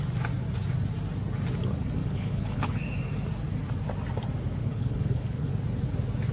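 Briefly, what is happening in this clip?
Outdoor ambience: a steady high insect drone over a low rumble.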